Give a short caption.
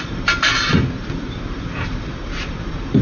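Metal tongs clinking and scraping against a stainless steel steamer pot as crabs are lowered in.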